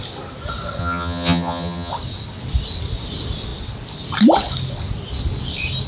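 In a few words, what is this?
fish splashing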